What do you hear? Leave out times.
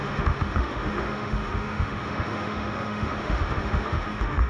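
Ski-Doo Expedition 900 ACE snowmobile's three-cylinder four-stroke Rotax engine running steadily at cruising speed.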